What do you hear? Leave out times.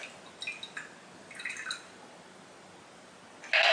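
A stirred cocktail is strained from a glass mixing glass over a large ice cube in a tumbler, giving a few faint separate splashes and drips as the pour thins out.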